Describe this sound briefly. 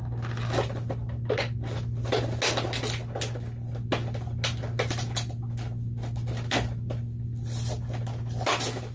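Packaging being handled and opened by hand: irregular clicks, crackles and knocks, some sharp, scattered throughout, over a steady low hum.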